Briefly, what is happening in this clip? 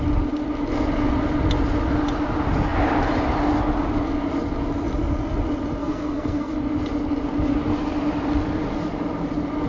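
Riding noise from a moving bicycle: wind rumbling on the microphone under a steady droning hum, with a few faint clicks now and then.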